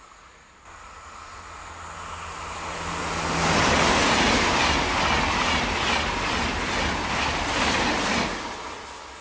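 A TGV high-speed train passing at speed. The sound swells up from about half a second in into a loud rush of air and wheels, with a regular clatter as each car's bogies go by. It drops away quickly near the end.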